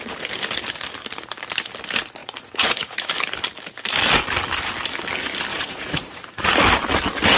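Clear plastic bag and bubble wrap crinkling as they are handled and pulled open, in uneven bursts with louder rustles about halfway through and near the end.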